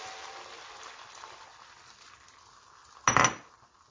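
Omelette batter sizzling in hot oil in a frying pan, the sizzle fading over the first couple of seconds. About three seconds in there is a short, loud clatter with a ringing clink.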